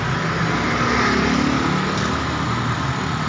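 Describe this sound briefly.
Road traffic: engines of passing vehicles swell and fade several times over a continuous street background.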